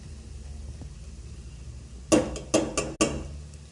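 Chopped onion frying softly in a stainless steel pot while a metal spoon stirs it; about two seconds in, the spoon clanks against the pot four times in quick succession, the loudest sounds here.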